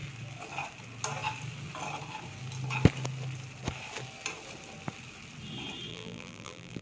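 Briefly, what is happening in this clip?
A metal spoon stirring and scraping idli pieces through masala in a metal kadai, with repeated clinks and scrapes against the pan over a light frying sizzle.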